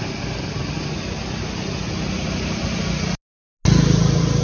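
A motor engine running steadily. Near the end the sound cuts out completely for about half a second, then comes back louder.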